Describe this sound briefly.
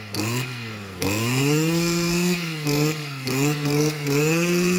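Stihl FS250 brush cutter's two-stroke engine revved up and down over and over under the throttle: quick blips, stretches held at high revs.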